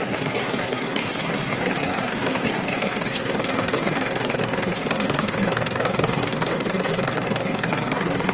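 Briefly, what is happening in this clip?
McCormick-Deering W-30 tractor's four-cylinder engine running steadily.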